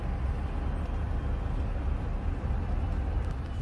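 Steady low rumble of a car running, heard from inside its cabin.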